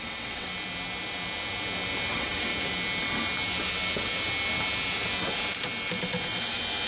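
Steady background buzz and hum, with a few faint clicks and rattles of a test-light probe and wiring being handled at a horn connector.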